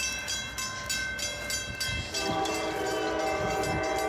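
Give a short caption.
Grade-crossing warning bell dinging rapidly and evenly.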